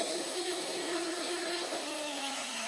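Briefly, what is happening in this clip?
Radio-controlled F-15 model jet taxiing with its engines running: a steady jet whine that grows louder as it comes closer.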